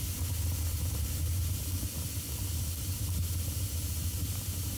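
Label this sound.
wood fire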